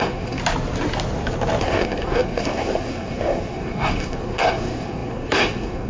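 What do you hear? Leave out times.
Monitor stand parts being handled: soft rustling with several sharp clicks and knocks.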